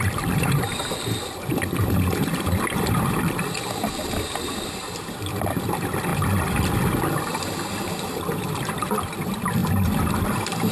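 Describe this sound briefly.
Muffled underwater sound of scuba breathing.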